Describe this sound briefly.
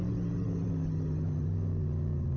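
Yamaha MT-07's 689 cc parallel-twin engine running under way, recorded raw with no wind noise.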